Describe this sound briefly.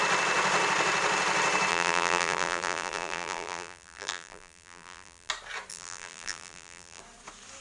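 Usha Allure DLX electric sewing machine running steadily, stitching through heavy denim with a faint high motor whine.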